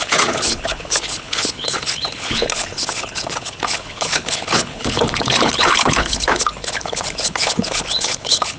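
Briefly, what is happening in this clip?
Hand vegetable peelers scraping the skins off raw potatoes in quick, irregular strokes, with water dripping and splashing in a basin of washing water.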